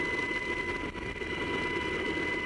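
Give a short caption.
Military helicopter hovering, heard from the open cabin door: loud, steady rotor and turbine noise with a constant high whine over a deep rumble.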